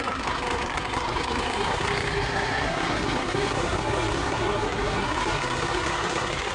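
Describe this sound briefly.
A heavy engine idling steadily, with a strong low rumble.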